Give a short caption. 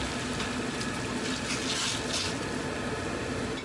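Pot of water at a boil bubbling steadily, with splashes as raw pig's trotters are dropped in.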